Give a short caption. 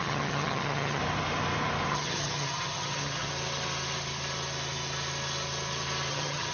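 Twin-headed turbo lance of a pressure washer blasting block paving: a loud, steady hiss of high-pressure water over the constant drone of the pressure washer's engine.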